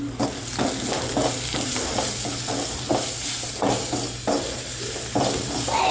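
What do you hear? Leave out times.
Sliced onions, green chillies and curry leaves sizzling in oil in a kadai, stirred with a spatula that scrapes and knocks against the pan.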